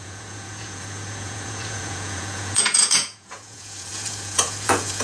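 A metal spoon clinking and scraping on a china plate as sugar and cocoa powder are mixed together. There is a cluster of clicks about two and a half seconds in and a few more near the end, over a faint steady hiss from the stove where butter is melting in a saucepan.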